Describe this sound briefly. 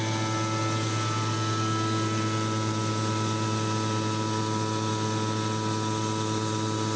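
Vacuum pump on a 2012 Dragon vacuum tank trailer running in vacuum mode, pulling suction through an open discharge valve.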